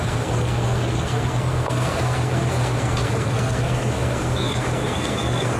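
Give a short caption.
A vehicle or boat engine idling with a steady low hum, over a wash of water noise.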